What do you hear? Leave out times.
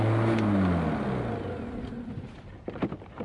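Bosch Rotak 34R corded electric rotary lawn mower's 1300 W motor running as it cuts grass, its pitch dipping a few times under load.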